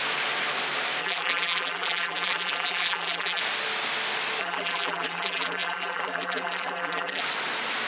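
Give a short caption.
Lockwood potato harvester running close by, its conveyor webs carrying crop in a loud, even noise with a faint steady hum.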